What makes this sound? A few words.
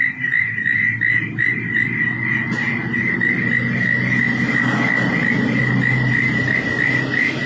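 cricket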